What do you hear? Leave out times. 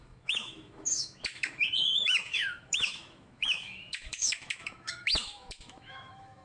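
Caged Oriental magpie-robin (kacer) singing in long varied bouts: loud bending whistles mixed with rapid harsh ticks and rasping notes, phrase after phrase.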